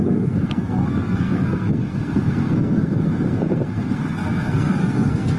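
Kubota DC70 Plus rice combine harvester running as it cuts through the crop: a steady diesel engine drone with a busy mechanical churn from the machine's working parts, and a brief click about half a second in.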